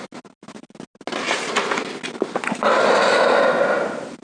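A pause in speech: near silence for the first second or so, then a few faint clicks and a soft hiss lasting about a second, about three seconds in.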